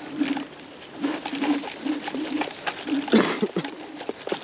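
Dual-motor electric scooter climbing a rough off-road hill: a low motor hum comes and goes in short spurts while the tyres and frame knock and rattle over the ground, with one heavier jolt a little past the middle.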